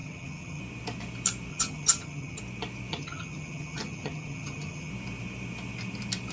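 Scattered sharp clicks of an oscilloscope's front-panel push buttons and knob detents being pressed and turned, a few close together about one to two seconds in, over a steady low hum and a faint high whine.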